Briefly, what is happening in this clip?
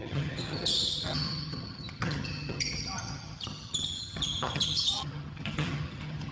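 A basketball bouncing on a hardwood gym floor at an irregular pace, with short high sneaker squeaks and players' indistinct shouts, all echoing in a large gym.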